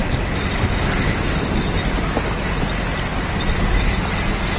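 Wind buffeting the microphone: a steady, gusty rumbling noise.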